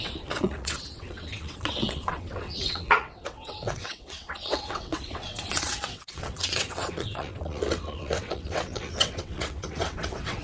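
Close-miked eating sounds from someone eating curry and rice by hand: irregular chewing and lip smacks.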